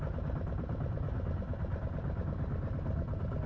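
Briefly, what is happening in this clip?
Small fishing boat's motor running steadily at a low, even hum.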